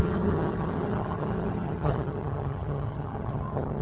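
Motor scooter engines running as the scooters pass close by, their steady hum fading as they move away. There is one sharp knock about two seconds in.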